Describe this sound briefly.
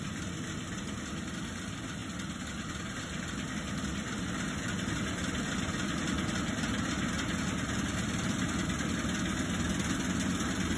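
Massey Ferguson 9695 combine harvester running as it cuts wheat, growing steadily louder as it approaches.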